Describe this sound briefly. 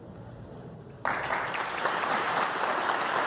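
Audience applauding.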